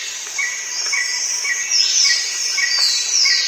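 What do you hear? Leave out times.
Outdoor birdsong and insects.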